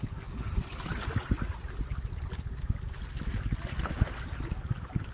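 Lake water lapping and trickling among the rocks of a stone shoreline, as a steady uneven wash with a low irregular rumble beneath it.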